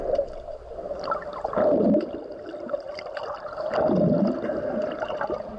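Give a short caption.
Seawater sloshing and bubbling, heard from just below the surface, as swell washes against a bridge pillar.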